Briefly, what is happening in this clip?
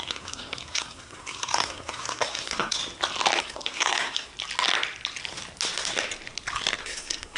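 Siberian husky chewing raw chicken, bones crunching between its teeth in quick, irregular bites.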